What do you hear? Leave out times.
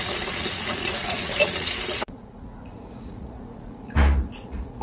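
Milk pouring in a stream into a saucepan of raw egg yolks.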